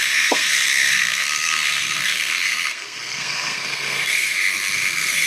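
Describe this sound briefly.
Budget corded angle grinder with an abrasive grinding disc bevelling Schedule 80 steel pipe.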